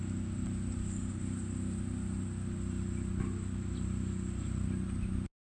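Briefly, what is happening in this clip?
A steady high-pitched insect drone over a continuous low hum.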